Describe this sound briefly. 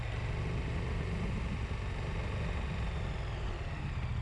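A vehicle's engine running while it drives downhill.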